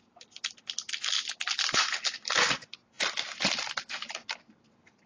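Crinkling and rustling of clear plastic card sleeves and wrapping as trading cards are handled and shuffled, with sharp clicks in quick irregular runs that stop shortly before the end.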